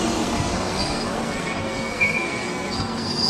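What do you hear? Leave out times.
Hankyu electric train slowing at the platform.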